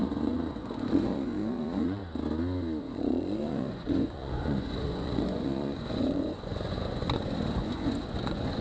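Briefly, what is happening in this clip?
2017 KTM 150 XC-W's two-stroke single-cylinder engine being ridden on trail.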